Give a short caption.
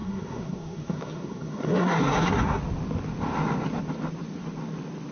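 Handling noise and rustling as a gloved hand moves among water hyacinth leaves near the camera.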